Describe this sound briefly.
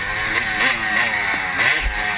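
Honda CR250 two-stroke engine ridden hard, its pitch rising and falling again and again as the throttle opens and shuts.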